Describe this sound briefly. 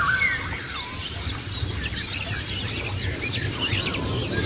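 Birds chirping and singing.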